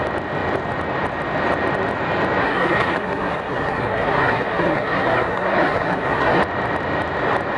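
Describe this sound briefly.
Steady rushing cabin noise of an Italo ETR 575 (Alstom AGV) high-speed train running at speed, with a thin steady whine held throughout.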